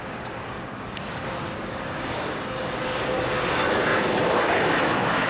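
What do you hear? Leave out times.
A Dash 8 Q400 turboprop running after touchdown.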